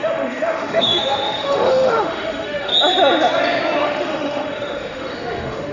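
Basketball game sounds in a gym hall: voices of players and spectators echoing, basketball bounces on the hardwood court, and two short high sneaker squeaks, about a second in and about three seconds in.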